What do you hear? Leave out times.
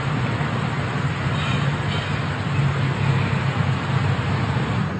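Steady low hum of distant road traffic.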